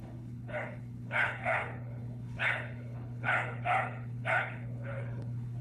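A dog barking in a series of about seven short barks, spaced unevenly, with a fainter one near the end, over a steady low hum.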